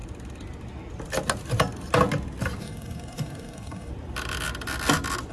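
Mechanical timer knob on a turbo broiler's lid being turned by hand: a few plastic clicks about one and a half seconds in, one of them much louder, then a rasping sound about a second long near the end as the timer is wound.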